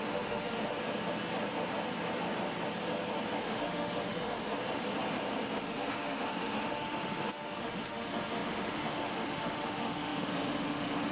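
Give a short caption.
Ernault Somua Jupiter 830 engine lathe running with its spindle and chuck turning: a steady mechanical running noise with a whine that comes and goes.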